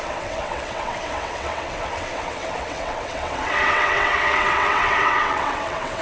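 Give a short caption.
HO scale model trains running on a layout: a steady motor hum and fast clicking of small wheels over the track.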